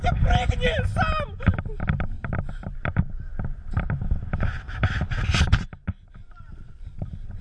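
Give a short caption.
A man screaming and yelling in fright again and again while dangling on a bungee cord. A heavy low wind rumble on a head-mounted camera's microphone runs under the voice.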